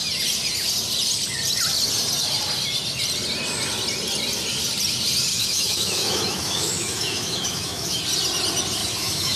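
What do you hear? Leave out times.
Many caged songbirds of mixed species chirping and twittering at once in a dense, unbroken high-pitched chorus.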